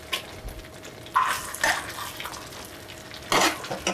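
Sweet-and-sour sauce sizzling in a pan as a metal ladle scoops it over chicken breasts, the ladle scraping and clinking against the pan several times, loudest a little before the end.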